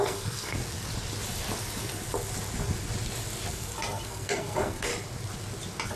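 Steel spatula scraping and knocking against a karahi while stirring green mango pieces frying in oil, over a steady sizzle. The scrapes and knocks come at scattered moments, most of them about three and a half to four and a half seconds in.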